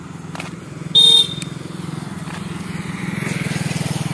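Motorcycle engine idling with a steady, even pulse, slightly louder towards the end. A short, loud beep cuts in about a second in.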